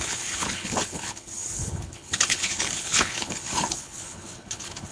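Paper calendar pages being turned by hand: light rustles and crinkles of the sheets, a little busier in the middle.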